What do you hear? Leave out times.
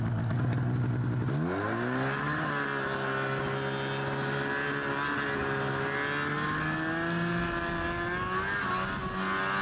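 Two-stroke snowmobile engine running steady.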